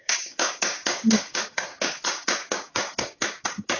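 Hand clapping in applause, a steady run of sharp claps at about five a second.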